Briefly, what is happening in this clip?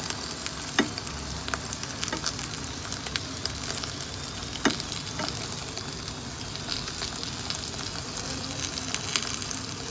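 Beaten egg sizzling as it fries on a paratha in a frying pan, with a few sharp clicks of the fork against the pan.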